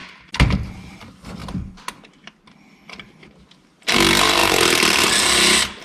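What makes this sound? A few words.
power tool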